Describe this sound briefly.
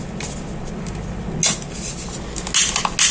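Sharp clicks of a blue utility lighter's trigger being pressed to spark it.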